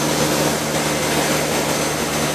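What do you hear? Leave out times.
Twin Pratt & Whitney PT6A turboprops of a DHC-6 Twin Otter heard from inside the cabin on final approach.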